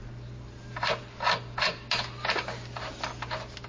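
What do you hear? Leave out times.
Hand tools clicking and scraping on a C5 Corvette's outer tie rod end.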